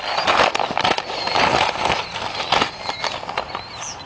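Footsteps crunching and rustling on dry wood-chip mulch close to the microphone, an irregular run of crackly steps.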